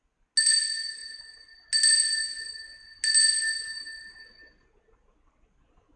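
Altar bell struck three times at the elevation of the chalice during the consecration. Each strike gives a clear, high ring that dies away over about a second and a half, with the strikes about a second and a quarter apart.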